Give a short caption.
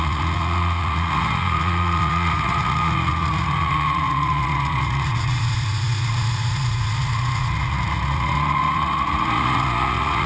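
Aprilia RSV 1000's 60-degree V-twin running through Arrow aftermarket silencers, heard from on board while riding.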